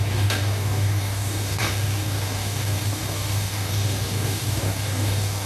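Chicken pieces deep-frying in hot oil in a kadai, a steady sizzle over a low steady hum. A metal spoon clinks against the pan twice, about half a second and just under two seconds in.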